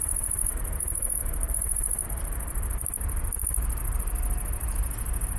indistrial area at yet closed Bergiusstr., signs of ongoing construction works. evening ambience, intense crickets at the fence alomg the street.
(Sony PCM D50, DPA4060)
Berlin, Germany